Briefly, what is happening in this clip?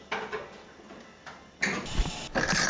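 Clicks and clinks of cup and machine parts at a bean-to-cup coffee machine.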